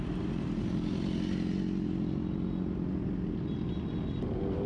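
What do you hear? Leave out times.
Large sport motorcycle engine running steadily on the move.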